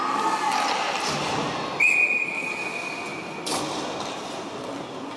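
A referee's whistle blown in one long, steady blast of about a second and a half, starting about one and a half seconds in. A sharp knock follows just after it ends, over the hubbub of the rink.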